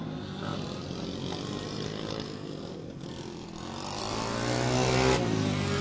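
Several racing go-kart engines running at speed. They grow louder as one kart comes close past, peaking about four and a half seconds in, then falling away sharply.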